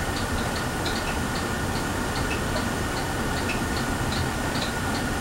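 Hunter Silent Breeze ceiling fan running on medium speed with a steady motor hum, and a light, quick ticking of about four ticks a second over it.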